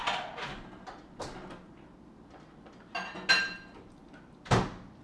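Kitchen clatter of dishes being handled: a handful of separate knocks and clinks, one of them ringing briefly like glass or crockery, and a sharp knock near the end that is the loudest.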